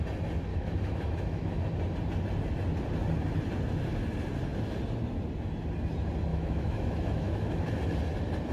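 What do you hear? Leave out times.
Freight train of tank cars, hopper cars and loaded flatcars rolling across a railroad bridge overhead: a loud, steady rumble of wheels and cars on the bridge.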